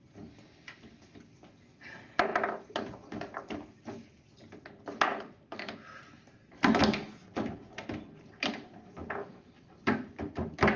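Foosball table in play: irregular sharp clacks and knocks as the ball is struck by the plastic men and the rods bang and rattle in the table. The hits come every second or two, the loudest a little past the middle.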